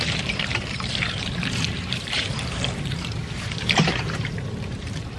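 Water pouring from a watering can onto loose soil and freshly planted spring onions: a steady splashing trickle over a constant low rumble.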